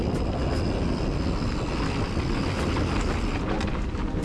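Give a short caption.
Mountain bike riding fast downhill over dirt and rock slabs: steady wind rush on the camera microphone and tyre roar, with scattered sharp clicks and rattles from the bike over the rough ground.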